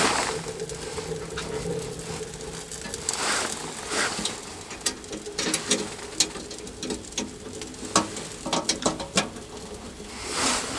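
Wood fire crackling inside a small steel wood stove, with irregular sharp pops and clicks and a few short rushing swells.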